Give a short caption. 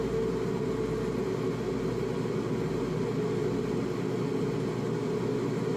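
Waterfall spray booth's extraction fan running steadily, described as powerful, together with the water pump's curtain of water sheeting down the back panel: an even rushing noise with a steady hum.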